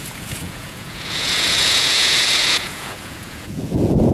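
Thunder rumbling, starting about three quarters of the way in and quickly becoming loud and deep. Before it, a short burst of hiss about a second in that lasts about a second and a half and cuts off sharply.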